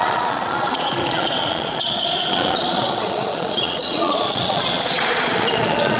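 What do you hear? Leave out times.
Basketball game sounds in a large gym: a ball being dribbled under overlapping shouts and calls from players and onlookers, with short high squeaks of sneakers on the court.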